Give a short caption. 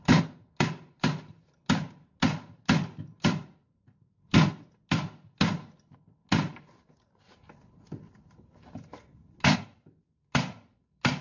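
Rustling and scattered light knocks as a stair nosing strip is pressed onto the tread by hand.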